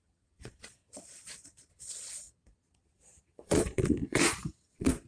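Plush toys handled on a bed: faint fabric rustling, then from about two-thirds in a quick run of loud, sharp knocks and thuds.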